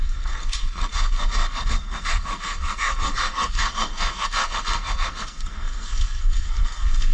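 A small hand saw cutting through a tree branch in fast, even strokes, about five a second, which stop about five and a half seconds in. A sharp click comes just before the sawing starts.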